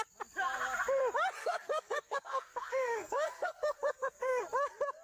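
High-pitched laughter: a rapid run of short 'ha' notes, about five a second, each rising and falling in pitch.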